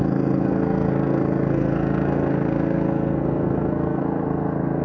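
Pressure washer's small engine running steadily at a constant speed, growing slightly fainter toward the end.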